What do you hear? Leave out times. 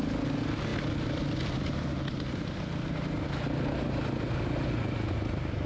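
Dirt-bike engines running on a gravel road.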